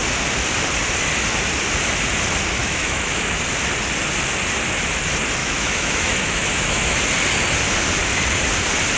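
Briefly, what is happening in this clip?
Steady rushing road noise from a GAZ-31029 Volga driving along a gravel road: tyres on gravel and wind, with no clear engine note standing out.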